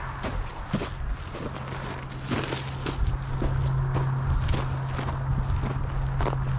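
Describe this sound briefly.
Footsteps crunching through dry grass and dirt while walking up a slope, irregular and close to the microphone.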